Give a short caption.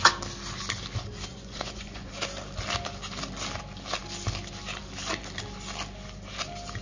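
Bread dough being kneaded by hands in disposable plastic gloves in a glass bowl.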